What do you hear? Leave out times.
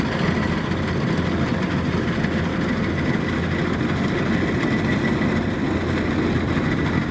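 A Kubota rice combine harvester running steadily under load as it cuts and threshes rice.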